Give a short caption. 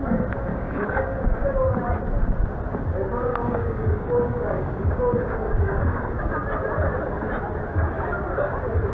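A crowd of people chattering around the microphone, many voices overlapping with no clear words, over a low rumble, with a few sharp clicks.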